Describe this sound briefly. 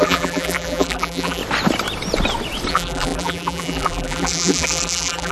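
Farmyard poultry clucking and squawking in short, scattered calls, with faint knocks among them.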